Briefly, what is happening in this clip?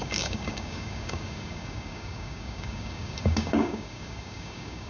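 Hand screwdriver driving screws into a vend motor's sheet-metal bracket.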